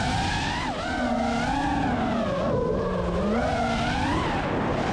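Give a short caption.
FPV racing drone's motors and propellers whining.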